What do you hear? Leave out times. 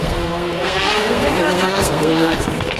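Rally car engine running hard on the stage, its revs rising and falling, with spectators talking over it.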